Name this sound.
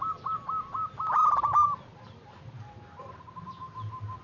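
zebra dove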